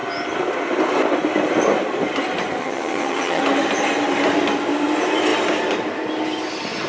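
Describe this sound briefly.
A former Nankai Railway electric train passes close by, its wheels rumbling on the rails with clicks over the rail joints.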